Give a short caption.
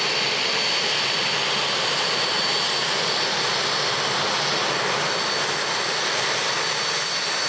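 The twin General Electric CJ610 turbojets of a Messerschmitt Me 262 replica run steadily on the ground. A constant high whistling whine sits over a loud, even hiss of jet noise.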